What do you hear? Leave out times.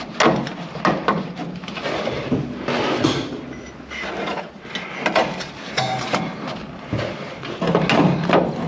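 Stainless steel flue pipe sections being worked together by hand: irregular scraping, rubbing and clicking of metal on metal as a section is twisted and pushed onto the next.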